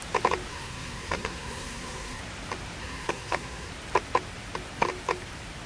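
Raindrops tapping on the car at irregular moments: about a dozen short, light ticks, some in quick pairs or threes, over a faint hiss.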